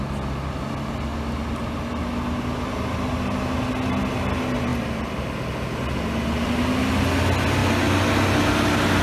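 Medium-duty truck engine running as the bloodmobile drives across the lot, growing gradually louder as it comes closer, its pitch rising and then falling again in the second half as it pulls around.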